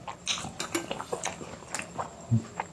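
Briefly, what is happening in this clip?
Close-up chewing and crunching of quail balut: a steady run of short wet mouth clicks and crunches.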